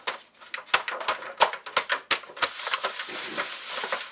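Disposable aluminium foil pan crinkling and crackling as it is gripped and handled while a seasoned beef chuck roast is turned over and set down in it: a rapid, irregular run of sharp crackles.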